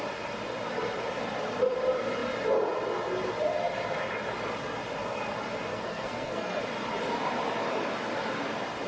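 Steady, reverberant hall noise from an indoor show arena, with the murmur of a crowd. A few brief louder sounds stand out about one and a half to three and a half seconds in.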